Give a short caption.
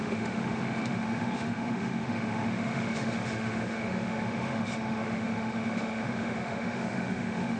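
Cleaver chopping grilled jerk chicken on a plastic cutting board.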